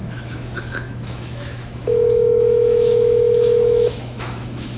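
Telephone ringback tone heard through a phone's speaker: one steady ring about two seconds long, starting about two seconds in, as an outgoing call rings unanswered.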